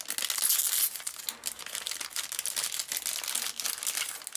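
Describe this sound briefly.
Hands opening a small cardboard blind box and its foil wrapper.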